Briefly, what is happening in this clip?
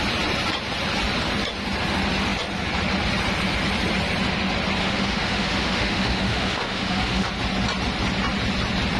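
Sawmill machinery running steadily, a constant hum under an even hiss.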